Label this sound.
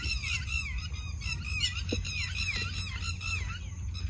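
bird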